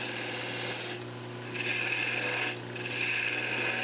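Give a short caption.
A hand-held turning tool cutting a spinning cocobolo blank on a wood lathe.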